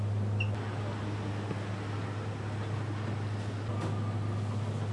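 Gas burner under a large pan-fried-bun pan running with a steady low hum, just after being turned on.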